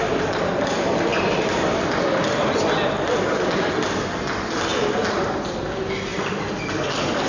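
Table tennis balls clicking off bats and the table, many short sharp ticks in irregular succession, over steady background chatter of voices in a large hall.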